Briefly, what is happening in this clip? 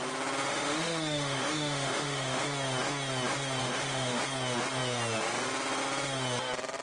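Yamaha F1ZR's 110 cc two-stroke single-cylinder engine being revved with repeated throttle blips, its pitch rising and falling, some blips quick and some slower swells, to check the carburettor tuning.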